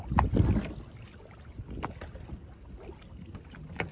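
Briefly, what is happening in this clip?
Small boat drifting at sea.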